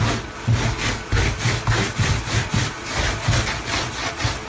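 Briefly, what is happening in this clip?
Hands rolling a rope of simit dough back and forth on a textured metal baking tray: an uneven rubbing and patting.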